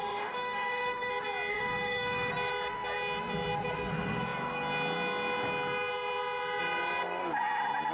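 A Mercedes-AMG GT's twin-turbo V8 revs up and down several times, then revs hard rising in pitch as it pulls away near the end. Under it, a vehicle horn is held down in one steady, unbroken blare.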